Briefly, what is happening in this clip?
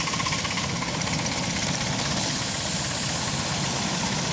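A 7¼-inch gauge live steam locomotive running past with its riding cars: steam exhaust and hiss together with the wheels on the rails.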